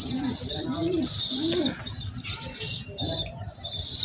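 Domestic pigeons cooing: three low, arched coos in the first two seconds. Behind them runs louder high-pitched chirping that comes and goes in short bursts.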